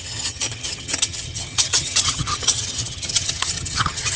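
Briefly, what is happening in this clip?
Irregular crackling and popping as a refrigerator's red-hot defrost heater melts the frost on the evaporator coil above it, over a low steady hum.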